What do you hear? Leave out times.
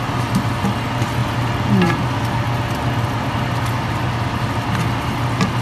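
Wooden spoon stirring pork spareribs through a simmering sauce in an enamelled cast-iron pan, with a faint sizzle and a few light knocks of the spoon. A steady low hum runs underneath.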